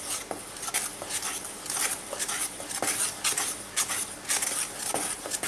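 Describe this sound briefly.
A wooden stick scraping and knocking against the side of a metal bowl as soap batter of melted fat and lye is stirred.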